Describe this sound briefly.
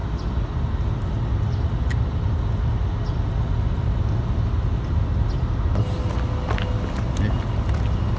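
Steady low machinery hum with a faint constant whine, and a few light clicks now and then.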